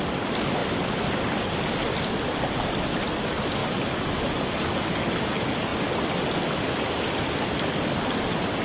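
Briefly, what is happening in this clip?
Creek water running steadily over a small riffle, an even rushing sound.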